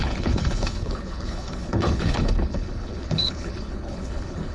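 Boat's outboard motor running steadily with a low, pulsing rumble, with a few sharp knocks a little over one and a half seconds in.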